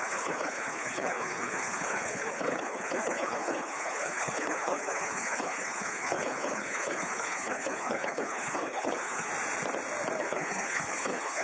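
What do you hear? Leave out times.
Fireworks bursting in a dense, continuous crackle of pops and bangs, with no break.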